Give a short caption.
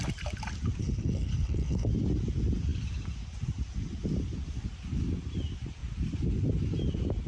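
River water sloshing and lapping around a person sitting waist-deep in a river, mixed with an uneven low rumble of wind on the microphone.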